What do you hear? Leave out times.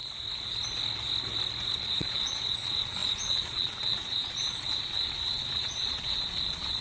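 Night-time insect chorus.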